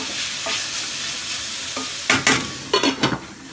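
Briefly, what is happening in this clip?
Bacon and mushrooms sizzling in a metal pan as a wooden spatula stirs them.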